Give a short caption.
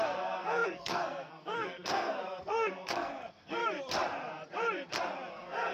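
Matam: a crowd of men chanting while beating their chests with their open hands.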